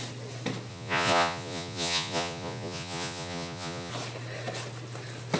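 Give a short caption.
Rustling and scattered knocks of hockey gear being handled, gloves and a hockey stick.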